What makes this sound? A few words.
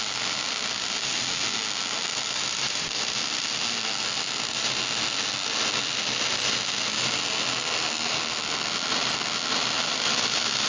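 MIG welder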